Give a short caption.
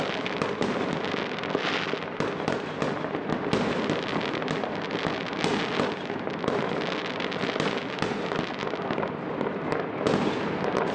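Many fireworks going off near and far at once: a continuous din of overlapping bangs and crackles, with frequent sharper, louder reports standing out.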